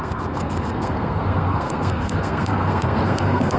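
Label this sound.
paintbrush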